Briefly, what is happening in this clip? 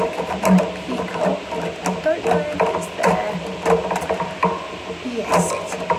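Indistinct voices talking, with scattered light clicks and taps as craft materials are handled.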